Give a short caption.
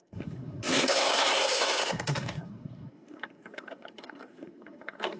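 Scraping and clattering from hands-on workshop work.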